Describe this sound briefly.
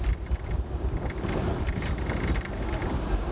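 Hong Kong double-decker tram running along its track: a steady low rumble with scattered knocks and rattles, and wind buffeting the microphone.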